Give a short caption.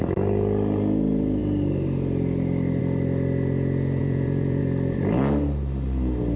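Ford Focus ST's 2.0 L EcoBoost turbo four-cylinder running through a straight-pipe exhaust with a catless downpipe.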